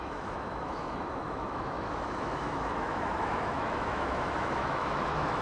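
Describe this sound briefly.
City street traffic.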